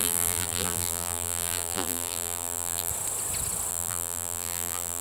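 Field insects chirring steadily in a high, continuous hiss, with a few faint clicks and knocks as parts of a radio-controlled model airplane are taken off and handled.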